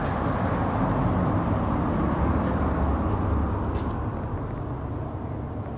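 Road traffic: a passing vehicle's engine and tyre noise, fading away over the last couple of seconds, with a few light clicks.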